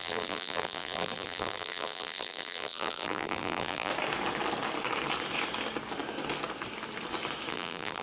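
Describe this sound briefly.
Cream sauce with spinach and cherry tomatoes sizzling and bubbling in a frying pan.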